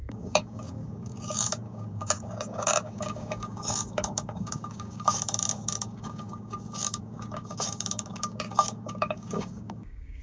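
Irregular small clicks, knocks and short scrapes of rough stones and a caulking gun being handled in a glass tank, over a steady low hum.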